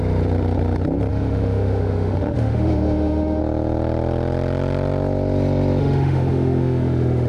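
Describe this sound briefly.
Yamaha Tracer 7's parallel-twin engine through a GPR exhaust with the dB-killer removed, under way. The note climbs and falls as the bike accelerates and rolls off, with abrupt breaks at about half a dozen gear changes.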